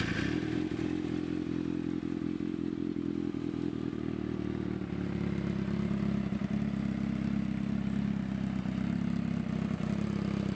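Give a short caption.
A 2016 Kawasaki Ninja ZX-6R's 636 cc inline-four idling steadily through an aftermarket M4 GP-style exhaust.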